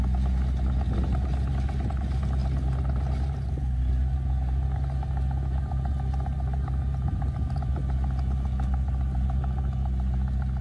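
Small crawler bulldozer, a Komatsu D21P, running its diesel engine steadily under load while it pushes dirt, with the continuous clatter of its steel tracks over the engine note.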